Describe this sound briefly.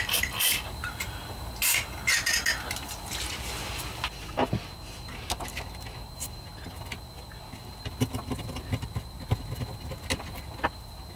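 Small clicks and clinks of a graphics card's fan and wiring being handled.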